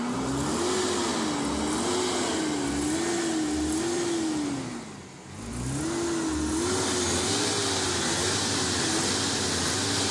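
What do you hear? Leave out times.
Toyota pickup's 22R four-cylinder engine revving hard under load, its revs rising and falling over and over.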